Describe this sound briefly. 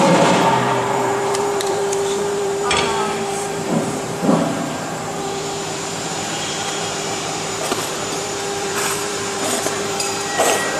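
CNC router running on MDF: the spindle gives a steady whine over a hiss.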